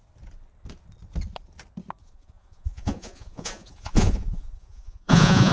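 A door handled and opened: doorknob clicks and rattles, then a heavy thump about three and a half seconds in. About a second later a sudden loud burst of noise fades away over roughly two seconds.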